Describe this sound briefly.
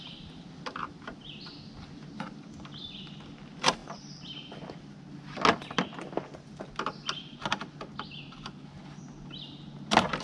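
Sharp knocks and clicks of hard parts and tools being handled at the front of a pickup truck.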